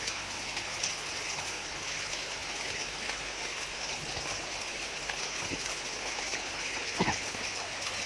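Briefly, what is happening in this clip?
Steady rain falling, with faint scattered drop ticks and a low steady hum underneath.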